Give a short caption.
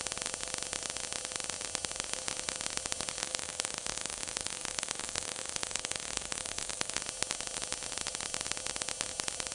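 Stock car running flat out inside the cockpit: engine and wind noise come through the onboard camera microphone as a steady harsh hiss, with a steady drone underneath as the engine holds constant revs.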